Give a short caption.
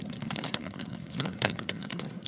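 Wood bonfire crackling and popping, a dense irregular run of sharp snaps over a low steady undertone.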